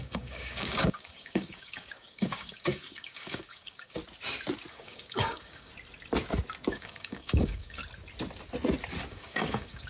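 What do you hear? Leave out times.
Bamboo water pipe (điếu cày) bubbling as smoke is drawn through its water.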